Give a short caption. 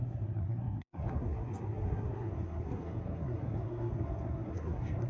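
Steady road and engine rumble heard from inside a moving car's cabin.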